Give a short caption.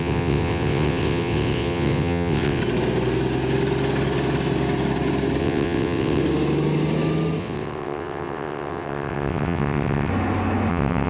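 Diesel engines of heavy mining machines running steadily. First comes a crawler blasthole drill rig's engine.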